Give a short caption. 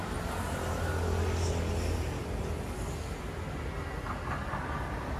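City traffic noise.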